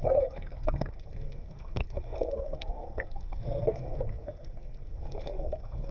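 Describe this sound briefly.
Sea water sloshing and gurgling around a GoPro in its waterproof housing during an open-sea swim. The sound is muffled, with a steady churn broken by many small irregular splashes and bubbling bursts.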